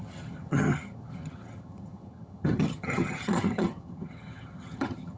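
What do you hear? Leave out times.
Handling of a Hawk 982 12-gauge pump shotgun.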